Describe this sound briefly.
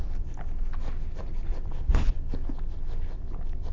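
A boy biting and chewing watermelon.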